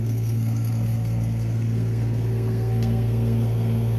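Kubota mini excavator's diesel engine running steadily, with the hum of its hydraulic drive head turning a steel screw pile into the ground.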